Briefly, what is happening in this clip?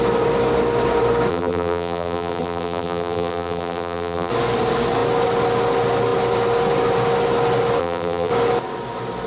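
Woodworking machines milling a walnut board: a jointer runs with its motor humming as the board is face-jointed.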